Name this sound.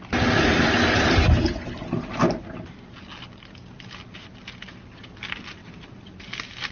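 food preparation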